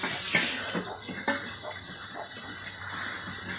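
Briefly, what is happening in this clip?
Chilli, tomato and shallot mixture sizzling in oil in a wok, a steady hiss.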